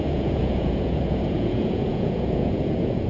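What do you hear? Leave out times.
Steady street traffic: car and motorbike engines running and passing, their pitch drifting up and down.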